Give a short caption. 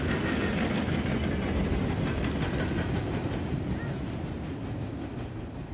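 Coal train hopper cars rolling past with a steady rumble of steel wheels on rail.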